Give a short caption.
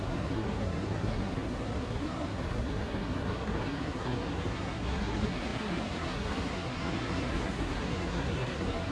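Steady rush of a small waterfall spilling into a rock pool, an even, unbroken wash of water noise.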